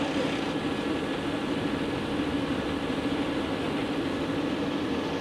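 JCB Fastrac 4220 tractor's 220 hp engine idling steadily, with an even low hum and a faint steady whine above it.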